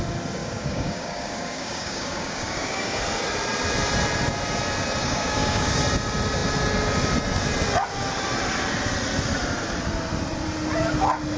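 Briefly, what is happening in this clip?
A small hovercraft's engine and lift fan running steadily, with held tones that drift slightly in pitch. It grows louder as the craft approaches over the shallows.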